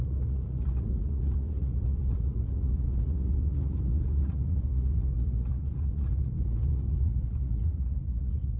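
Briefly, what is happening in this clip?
Car engine and road noise heard from inside the cabin while climbing a steep hill: a steady low rumble with the engine note rising and falling, and a few light knocks.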